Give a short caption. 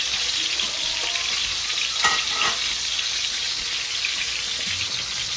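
Sliced red onions frying in oil in a large aluminium pot, with a steady high sizzle, stirred now and then with a wooden spoon.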